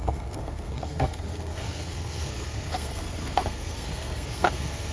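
Egg whites with diced bell pepper and turkey bacon sizzling in a frying pan, with a silicone spatula scraping and tapping against the pan several times as they are scrambled.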